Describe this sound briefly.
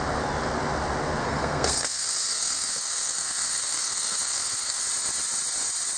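A plasma cutter cutting half-inch steel plate: after a low steady hum.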